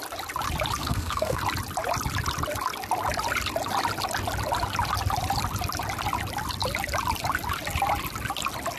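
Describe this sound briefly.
Shallow stream flowing over rocks and pebbles: a steady trickling, babbling rush of water.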